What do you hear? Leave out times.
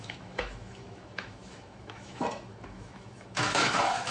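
Kitchenware being handled on a worktop: a few light knocks and clicks.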